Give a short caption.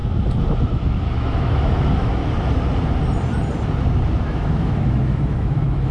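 Wind rushing over a bike-mounted action camera's microphone at cycling speed, with road noise.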